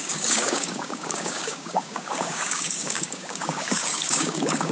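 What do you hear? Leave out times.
Water sloshing and splashing with light crackles of twigs as a man wades through shallow water among a beaver dam's fallen branches to an inflatable PVC boat.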